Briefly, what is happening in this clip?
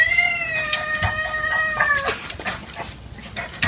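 Domestic cat yowling.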